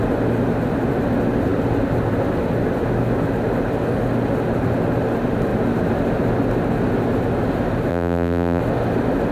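Car cruising at freeway speed, heard from inside the cabin: steady road and engine noise, a constant low hum with tyre noise over it.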